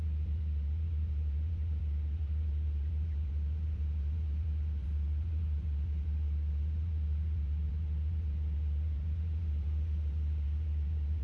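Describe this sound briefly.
Steady low drone of a motor running at a constant speed, the pitch never changing.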